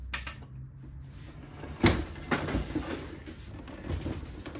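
Hard plastic clack of an HP Color Laser MFP 178nw's hinged scanner unit being moved and brought down, with one sharp knock about one and a half seconds in and a few lighter knocks. Handling and rubbing of the plastic housing follows.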